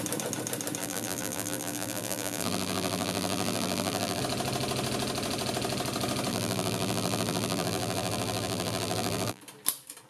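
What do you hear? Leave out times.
Industrial embroidery sewing machine running steadily at speed as the fabric is guided by hand under the needle, its loudness and tone changing abruptly a few times.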